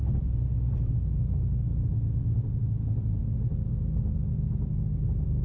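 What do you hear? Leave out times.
Twin-turbo Dodge Challenger Hellcat's V8 droning with road noise inside the cabin at highway cruise.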